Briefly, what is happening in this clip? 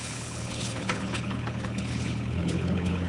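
Small front-end loader tractor's engine running steadily.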